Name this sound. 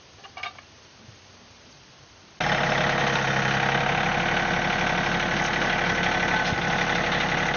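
engine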